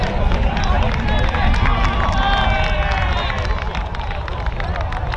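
Players and spectators calling out at a football ground, their voices indistinct and overlapping, over a steady low rumble.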